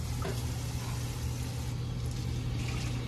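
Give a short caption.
Kitchen faucet running a steady stream into a stainless steel sink.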